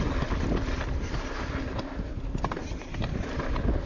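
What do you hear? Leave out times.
A bike being ridden over a dirt trail: steady tyre rumble with scattered rattles and knocks, and wind buffeting the microphone.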